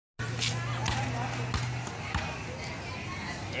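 A basketball bouncing three times on a concrete court: three sharp slaps about six-tenths of a second apart.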